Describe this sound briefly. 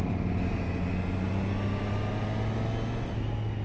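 2024 Triumph Street Triple RS's 765 cc three-cylinder engine running steadily under way, with wind noise, heard through a mic inside the rider's helmet.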